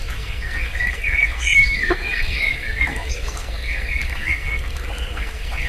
Recordings in the Garage, Malvern, Worcestershire, UK - Duck Pond
Hungry mallard greet the day, in fact 14 young ducks ready to fly with the female who nested on the roof of our summer house next to the pond.
Mix Pre 6 II with 2 x Beyer MCE 5 Lavaliers.
England, United Kingdom, August 2021